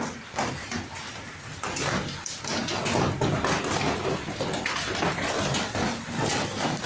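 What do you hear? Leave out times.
Hailstorm: hail and heavy rain pelting down in a dense, steady patter of many small hits.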